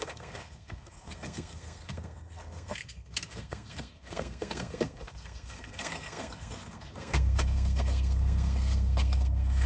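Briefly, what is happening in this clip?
Cardboard sheets being laid and shifted by hand inside a timber frame, with light rustles and small knocks.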